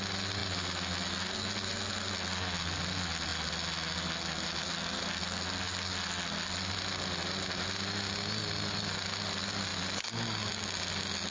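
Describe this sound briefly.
FPV quadcopter's electric motors and propellers, recorded by its onboard camera, buzzing steadily with a pitch that rises and falls as the throttle changes.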